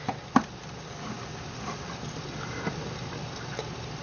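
Light clicks and taps of plastic LEGO bricks as an assembled brick-built jewellery box is handled and turned on a table. There are two sharper clicks within the first second, then a few faint ticks.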